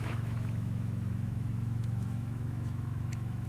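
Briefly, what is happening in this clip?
A steady low engine hum, like a motor idling.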